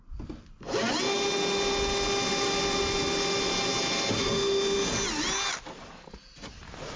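Bosch cordless drill's motor spinning up and running at a steady high whine for about five seconds, then winding down and stopping.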